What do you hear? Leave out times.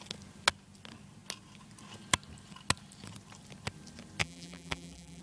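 A dog chewing on a car seatbelt: irregular sharp clicks and crunches of its teeth on the belt, a dozen or so, over a steady low hum.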